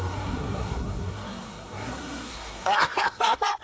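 Yamaha motorcycle engine revving high while the bike is drifted on loose sand; the engine note falls and then climbs again around the middle.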